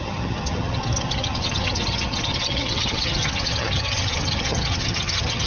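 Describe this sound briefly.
Melted pork lard poured into a hot metal pan over a wood fire, with a soft sizzle that grows steadily louder as the fat spreads and heats.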